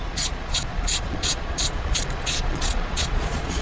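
Hand socket ratchet clicking in an even rhythm, about three clicks a second, as a bolt on a John Deere diesel engine is worked loose.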